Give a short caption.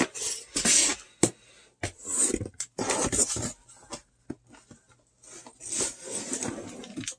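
Cardboard packaging being torn open and handled.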